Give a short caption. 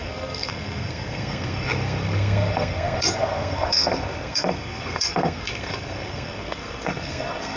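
Eating sounds: scattered sharp clicks and soft wet mouth noises as rice is mixed by hand on a metal plate and chewed.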